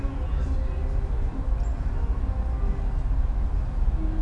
Berlin Bürknerstr., backyard window - guitar player
guitar player practising in the neighbourhood
(PMC D50, Primo DIY)